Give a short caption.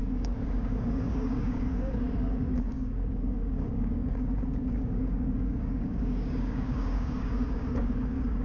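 Steady wind buffeting and road rumble on a bicycle-mounted camera while riding along a highway shoulder.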